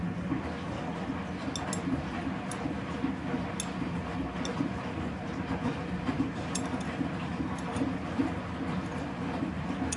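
Nortec Primus P6 commercial washing machine running a big load of coloureds: a steady hum with irregular mid-pitched rumbling, and a few sharp clicks several seconds apart.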